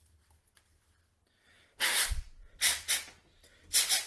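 Three short, forceful puffs of breath blown onto a manual can opener to clear away carborundum grit left by sanding. The first, about two seconds in, comes with a low thump; the second follows about a second later and the third at the very end. Faint handling sounds come before them.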